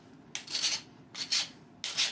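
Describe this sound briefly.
Metal file rasping across the copper tip of a pressure flaker in about seven short, evenly spaced strokes, reshaping the worn tip.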